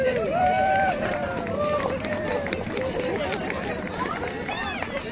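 A crowd of people talking and calling out over one another: a hubbub of many overlapping voices, with no single voice clear.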